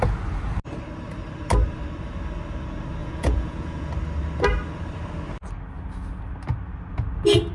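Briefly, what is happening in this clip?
Toyota Highlander car horns.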